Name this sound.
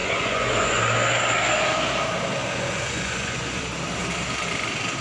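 vehicle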